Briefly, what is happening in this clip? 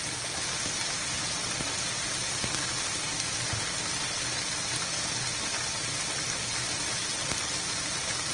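Pot of soy-sauce braising liquid for braised tofu heating on the stove, with a steady sizzling hiss.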